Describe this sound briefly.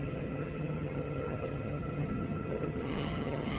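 Busan Metro Line 1 subway train running through the tunnel, heard from inside the car.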